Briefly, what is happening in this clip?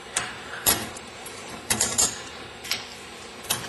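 Steel pick scraping and clicking at corrosion packed in and around a socket-head cap screw on a Meyer E-60 snow plow pump's motor housing.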